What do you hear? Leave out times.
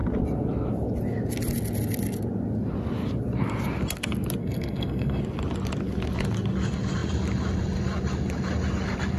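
Spinning rod and reel being handled during a retrieve.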